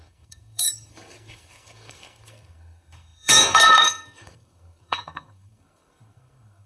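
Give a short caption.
Sharp metallic clanks that ring at a few fixed pitches.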